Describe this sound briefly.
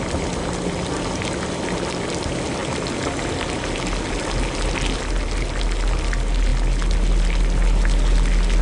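Liquid boiling hard in a pot on the stove: a dense bubbling with many small scattered pops.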